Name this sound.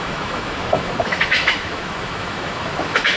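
animal call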